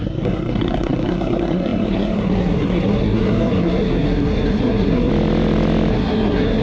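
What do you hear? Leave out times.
Motorcycle engine running hard over snow.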